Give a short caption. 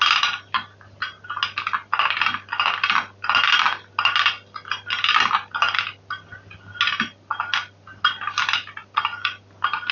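Metal spoon stirring Milo paste in a glass bowl.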